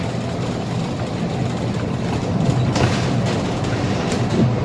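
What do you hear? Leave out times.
Scania K320 IA articulated city bus on the move, heard from the driver's cab: a steady engine drone with frequent clicks and rattles, growing gradually louder.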